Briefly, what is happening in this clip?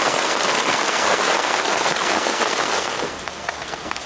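Heavy rain pouring onto wet pavement, a dense steady hiss.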